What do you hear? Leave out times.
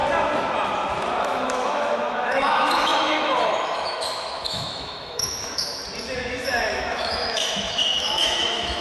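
Futsal ball being kicked and bouncing on a hard indoor court, with players' shouts, all echoing in a large sports hall.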